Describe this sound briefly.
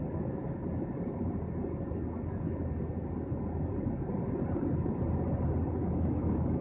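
Airbus A321 cabin noise from a window seat over the wing during the climb: the steady low roar of the jet engines and rushing air, with a faint steady hum running under it.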